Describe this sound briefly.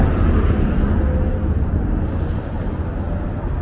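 City street traffic: a steady low rumble of engines and tyres.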